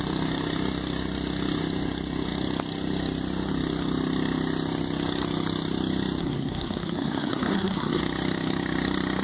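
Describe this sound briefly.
Small garden tractor engine running steadily under heavy load as it drags a weight-transfer pulling sled, the pitch holding fairly even throughout.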